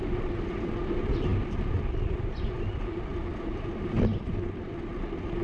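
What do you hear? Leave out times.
Bicycle riding along an asphalt street, heard through a GoPro: a steady rumble of tyres and wind on the microphone with a constant hum, broken by scattered sharp clicks and rattles.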